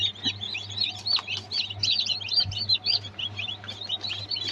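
Newly hatched chicks inside an egg incubator peeping constantly, many short high peeps overlapping several times a second, over a faint steady low hum.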